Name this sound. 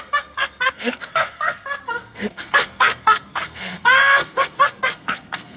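laughter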